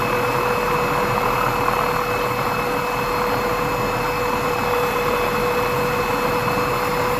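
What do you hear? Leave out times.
Steady helicopter noise heard from inside the cabin: an even rushing with a constant whine from the engine, unchanging throughout.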